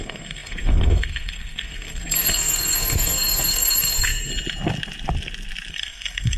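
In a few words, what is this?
telephone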